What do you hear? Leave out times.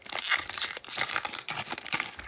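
A Panini Prizm football card pack's wrapper being torn open and crinkled by hand.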